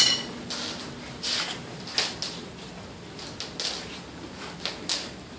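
Small dog sniffing and snorting in short, irregular breaths with its nose at a basket of toys.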